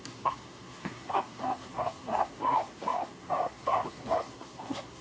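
Guinea pig giving a single squeak, then a steady run of short, squeaky calls, about three a second, while being petted.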